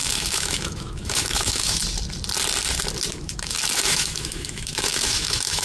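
Clear plastic bags of diamond-painting drills crinkling as they are handled, in about half a dozen irregular bursts.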